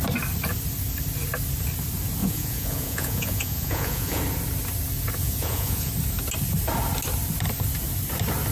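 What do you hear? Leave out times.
Scattered sharp clicks and knocks of hard plastic parts being handled as a new brake servo pressure sensor is worked into place behind the brake fluid reservoir.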